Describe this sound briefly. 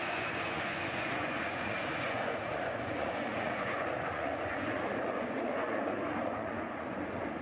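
Airliner engines running loud and steady.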